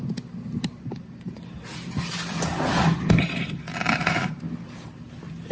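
Handling noise from tools and bolt hardware being picked up and moved: scraping and rustling with a few light ticks, and one sharp click about three seconds in.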